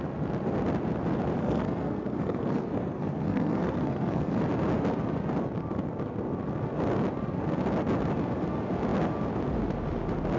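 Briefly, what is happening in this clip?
Steady rush of wind on the microphone of a camera mounted on a Parrot Disco fixed-wing drone in fast, low flight, mixed with the drone's electric pusher-propeller motor running.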